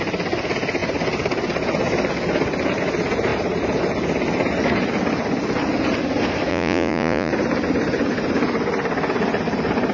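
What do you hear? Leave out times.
A large helicopter hovering close overhead, its rotor and engines running steadily, with wind buffeting the microphone.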